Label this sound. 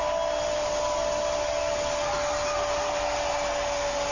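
man's voice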